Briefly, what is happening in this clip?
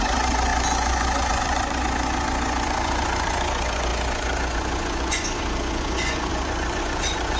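Audi Q3's four-cylinder 2.0 TDI common-rail diesel engine idling steadily right after start-up, on its first run after a full service and oil change.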